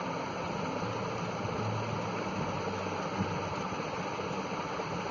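Steady background hiss with a faint low hum and no distinct events.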